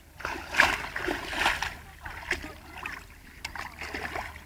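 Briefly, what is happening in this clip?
A dog wading and splashing in shallow water, with irregular splashes and sloshing as it paws and dips its muzzle after a floating toy.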